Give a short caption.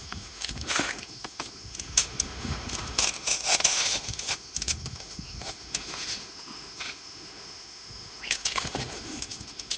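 Metal kitchen tongs clacking and scraping against cooked mud crab shells and a perforated metal strainer basket as the crabs are gripped and shifted.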